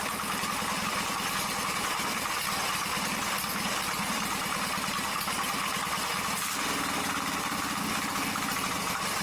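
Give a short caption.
Yamaha XS650 parallel-twin motorcycle engine idling steadily on choke and popping a little; its ignition timing is nearly, but not quite, set.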